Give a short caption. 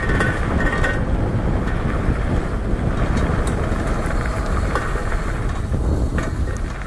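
Windone K20 electric bike being ridden: a steady noisy rush of wind and tyres, with the loose front fender rattling from vibration.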